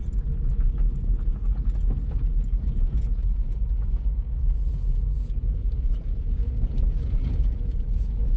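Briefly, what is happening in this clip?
A car driving, with a steady low rumble of engine and road.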